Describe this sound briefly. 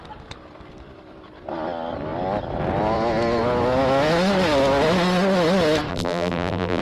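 Small off-road motorcycle engine heard from on board, revving up and down as the throttle is worked over a dirt course.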